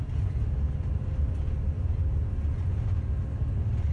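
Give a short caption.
Route bus engine and road noise heard from inside the cabin: a steady low rumble, with a few light clicks now and then.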